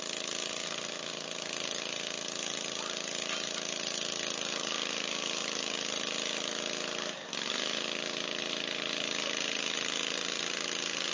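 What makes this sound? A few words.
tractor engine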